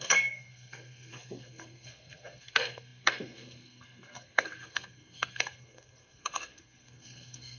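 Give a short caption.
Light knocks and clinks of a spoon and blender jar as a thick paste of soaked bulgur is scraped and tipped out into an enamel basin, a scattering of separate taps. A faint steady low hum runs underneath.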